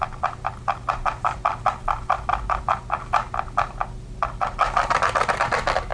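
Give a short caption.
Crinkly plastic packaging being scrunched.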